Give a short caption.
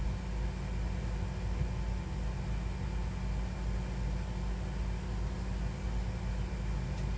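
Car engine idling steadily, heard from inside the car.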